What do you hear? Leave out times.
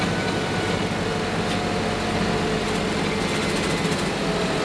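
Interior drone of a 1994 TMC RTS bus's Detroit Diesel Series 50 engine and Allison VR-731 automatic transmission under way, with a steady whine that drifts slightly up and down in pitch. The transmission's lock-up is not engaging, which gives the whine that the owner calls a "hybrid effect".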